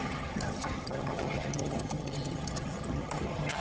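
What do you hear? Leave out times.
Scattered key clicks and small knocks from a laptop keyboard being typed on, over faint room noise.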